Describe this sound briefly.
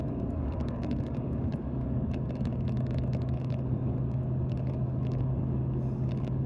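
Steady road noise and low engine drone inside a moving car's cabin, an even rumble with a constant low hum.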